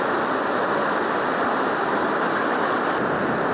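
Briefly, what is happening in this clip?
Flowing floodwater rushing steadily.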